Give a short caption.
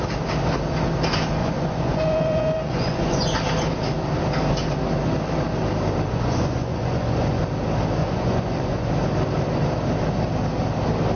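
Diesel engine of a 1999 Hino Blue Ribbon route bus running at a steady low idle, heard from inside the cabin while the bus stands still.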